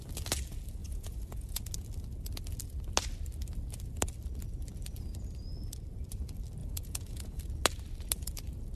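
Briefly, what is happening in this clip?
Wood fire crackling in a fireplace: irregular sharp pops and snaps over a steady low rumble, with a few louder pops.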